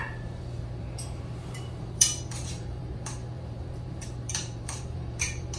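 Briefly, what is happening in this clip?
A metal utensil clinking and scraping irregularly against a metal camping pot while stirring boiling ramen.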